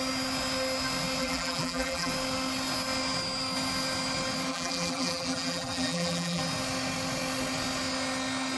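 CNC router spindle driving a small carving bit through a teak door panel: a steady high whine and a lower hum over the hiss of the bit cutting wood.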